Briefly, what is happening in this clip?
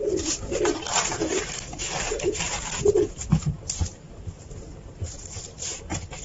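Plastic cling film crinkling and rustling in several faint bursts as gloved hands gather dough scraps on it and fold it over them.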